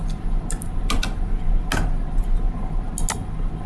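Scattered light clicks of a computer keyboard and mouse, about ten in all, some in quick pairs.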